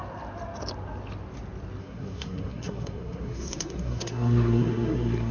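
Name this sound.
vehicle engine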